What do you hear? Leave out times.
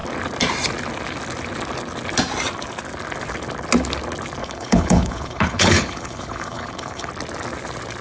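Zucchini and octopus stir-fry simmering in sauce in a stainless steel pan: a steady bubbling sizzle.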